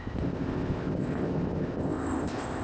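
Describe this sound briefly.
Airport ground noise.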